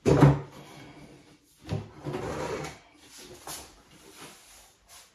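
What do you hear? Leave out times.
A particleboard vanity cabinet being handled and shifted: three sharp wooden knocks.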